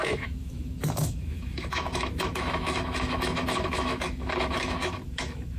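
A small metal screw clamp being unscrewed and worked loose through the f-hole of a semi-hollow bass body: a couple of sharp knocks about a second in, then a quick run of light metallic clicking and scraping for a few seconds.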